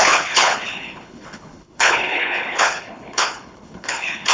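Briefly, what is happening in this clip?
Nerf foam-dart blaster being worked over and over.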